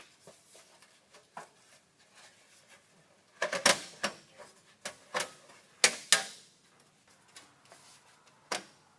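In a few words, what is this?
power tool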